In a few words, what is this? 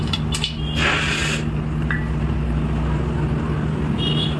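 tyre workshop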